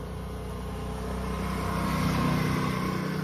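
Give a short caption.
Small motor scooter fitted with side wheels riding past.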